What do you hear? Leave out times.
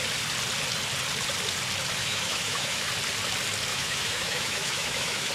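Small rock waterfall splashing steadily into a backyard koi pond.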